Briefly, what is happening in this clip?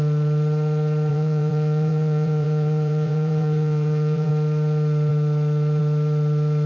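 Swamp Dawg RC airboat's motor and air propeller running at a steady throttle, a loud constant-pitched drone heard from on board the boat.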